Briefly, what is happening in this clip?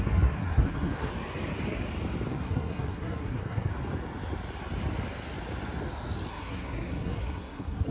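Street traffic.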